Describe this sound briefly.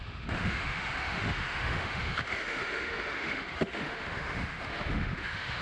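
Inline skates rolling over concrete, with wind rushing on the microphone. There are several sharp clacks as the skates strike the ground and a ledge.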